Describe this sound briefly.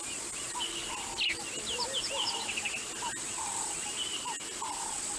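Wild birds calling over a steady high whine.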